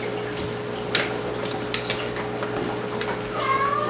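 A few faint, scattered light clicks and taps as a small screwdriver and the laptop's plastic screen bezel are handled, over a steady faint hum, with a brief faint squeak near the end.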